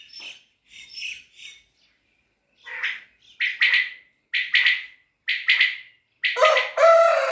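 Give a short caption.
Caged quail calling.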